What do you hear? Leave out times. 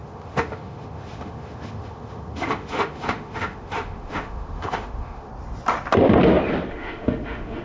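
Skateboard on a concrete ledge: a string of sharp clicks and knocks from the board and trucks.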